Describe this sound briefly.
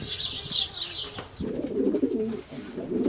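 A string of animal and bird calls cut together.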